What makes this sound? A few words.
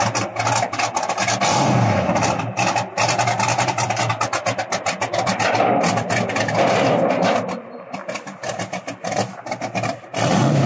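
tractor engine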